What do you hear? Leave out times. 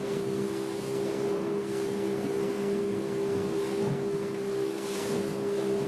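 Motorboat engine running steadily under way, a constant hum, with water rushing and splashing along the hull in surges.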